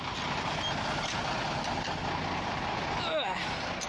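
Truck engine running close by: a steady rumble and hum that builds over the first second and then holds. A brief voice cuts in near the end.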